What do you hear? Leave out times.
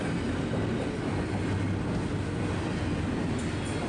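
Double-stack intermodal container train rolling past: a steady loud rumble and clatter of freight-car wheels on the rails.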